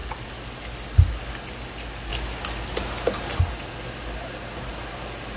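Wet clay being worked on a potter's wheel: small wet squishes and ticks over a low steady hum, with two dull thumps, about a second in and again about three and a half seconds in.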